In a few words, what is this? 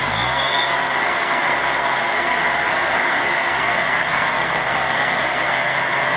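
skid-steer loader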